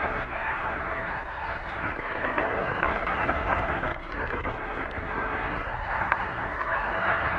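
Wind buffeting an action-camera microphone: a steady rushing noise with a low rumble. Near the end comes a short, high squeal made of several pitches at once.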